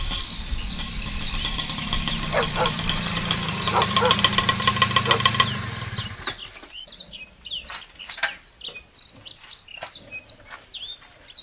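A small motorcycle engine running as it rides up, then switched off about six seconds in. Birds chirp throughout, heard clearly once the engine stops.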